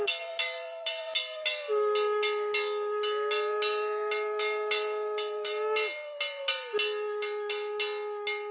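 Two conch shells (shankha) blown in long overlapping notes, each swelling in and sagging in pitch as the breath runs out, over fast steady strikes on a ringing metal bell, several a second, as in a Bengali puja ritual.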